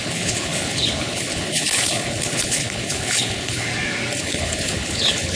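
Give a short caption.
Birds calling in steady outdoor background noise.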